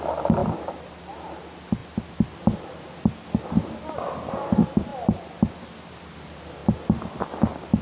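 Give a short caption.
Paintball markers firing during a game: a run of short, muffled pops coming irregularly in clusters.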